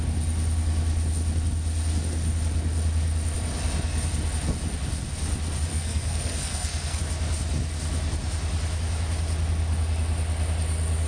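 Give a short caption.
Union Pacific diesel locomotives hauling an auto rack train rumble past at close range, engines running steadily.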